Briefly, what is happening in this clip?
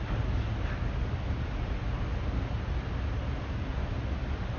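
Steady rushing noise with a deep low rumble underneath.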